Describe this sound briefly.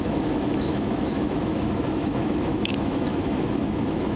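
Steady cabin noise inside an Airbus A320-200 on its descent to land, heard from a window seat beside the wing engine: a constant, even rumble of the jet engine and the airflow. There are a few faint clicks.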